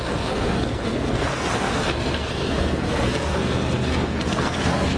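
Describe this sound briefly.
Steady wind buffeting the microphone, with river water lapping against the rocky bank.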